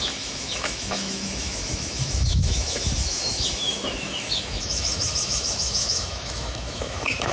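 Outdoor ambience with small birds chirping and a fast high trill in the middle, a few light knocks, and a brief low rumble about two seconds in, the loudest moment.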